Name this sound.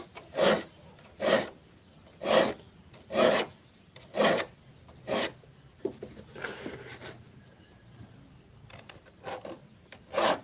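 file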